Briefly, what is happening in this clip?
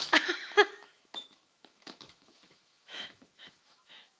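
Kittens play-fighting on a fabric sofa.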